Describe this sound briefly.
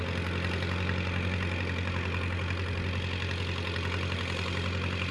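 1948 Silver King Model 42 tractor's engine running without a muffler as the tractor drives off.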